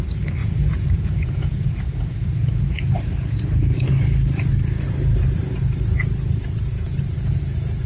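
Macaques chewing and nibbling on corn kernels close by: small scattered clicks and crunches over a low rumble, with a steady faint high tone behind.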